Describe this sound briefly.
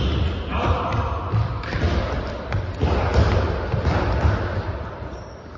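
Handball training in a large echoing sports hall: running footfalls on the wooden floor and irregular thuds of the handball, with faint voices.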